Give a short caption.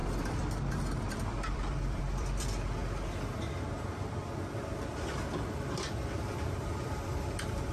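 Steady low roar of a gas wok burner, with octopus frying in the wok. A few sharp metal clicks sound over it.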